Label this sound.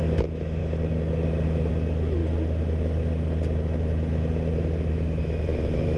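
turboprop engine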